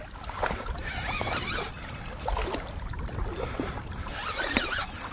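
River water gurgling and lapping, with scattered light clicks.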